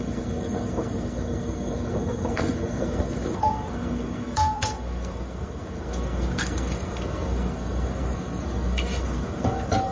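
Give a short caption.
Eggs being cracked on the rim of a stainless steel frying pan and fried: sharp clicks and knocks of shell and utensils on metal, a few leaving a brief ringing tone from the pan, over a steady background hum.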